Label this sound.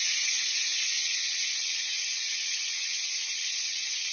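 frying food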